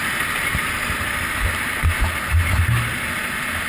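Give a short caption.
Go-kart engine running with rushing wind and road noise on a wet track, slowly dying away as the kart slows into the pits and stops.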